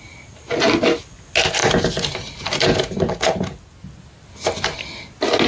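Hands handling a Husqvarna 346 XPG chainsaw on a workbench: short knocks, clicks and rubs against its plastic housing, in several brief clusters.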